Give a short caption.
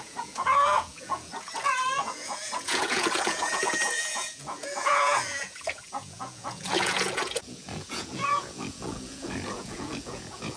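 Farm animals calling.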